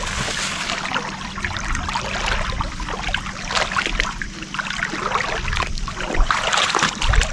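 Footsteps wading through shallow seawater: irregular small splashes and sloshing, a few louder splashes about three and a half and six and a half seconds in.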